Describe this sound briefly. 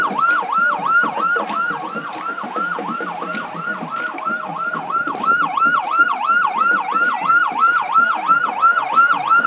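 Vehicle siren in a fast yelp.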